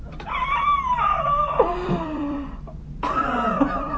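Laughter: a long, high laugh that slides down in pitch, then another burst of laughing about three seconds in.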